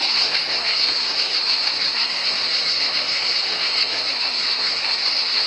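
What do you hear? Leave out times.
Insects chirping steadily in a continuous high-pitched pulsing trill.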